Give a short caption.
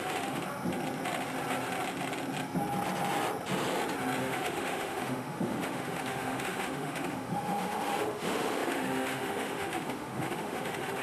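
Lufkin pumpjack (beam pumping unit) running on an oil well: its drive and gearbox give a steady mechanical hum with scattered knocks and creaks.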